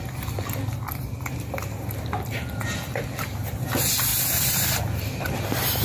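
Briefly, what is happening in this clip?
A person blowing on hot food to cool it.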